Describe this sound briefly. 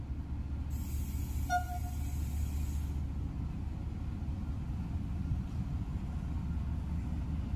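KTMB Class 26 'Blue Tiger' diesel-electric locomotive running with a steady low engine rumble as it slowly pulls a cement tank train past. It sounds five short horn toots spread through.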